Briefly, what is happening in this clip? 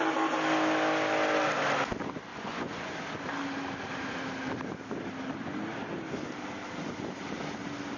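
Off-road 4x4 engines working in mud, heard in several edited segments.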